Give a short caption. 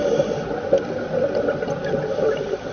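Scuba regulator breathing heard underwater: the hiss of inhaling and the gurgling rumble of exhaled bubbles.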